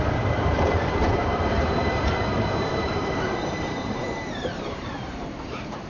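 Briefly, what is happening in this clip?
Articulated low-floor electric tram passing close by on street track: wheels rumbling and clicking over the rails, loudest as it goes past. A steady high whine slides down in pitch as it moves away.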